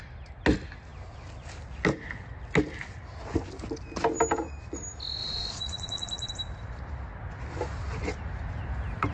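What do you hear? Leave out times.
Axe chopping along the bark edge of a freshly milled pine cant: a string of sharp, woody blows.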